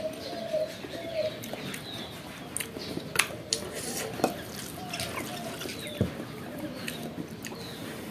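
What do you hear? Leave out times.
Eating at the table: a fork clicking and scraping against the noodle bowl, with chewing and mouth sounds of instant noodles.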